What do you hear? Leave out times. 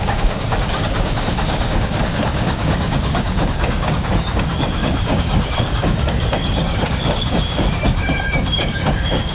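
Steam-hauled passenger train passing.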